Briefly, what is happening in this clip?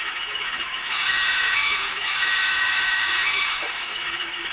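HO-scale BLI Trackmobile's DCC sound decoder playing a diesel engine idling through the model's tiny speaker, thin and rattly. It grows a little louder.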